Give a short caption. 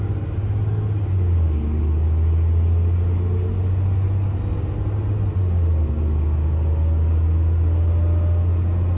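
Dennis Trident double-decker bus engine heard from inside on the upper deck.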